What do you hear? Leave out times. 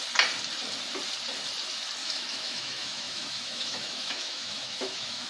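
Chopped tomatoes sizzling in oil in a frying pan.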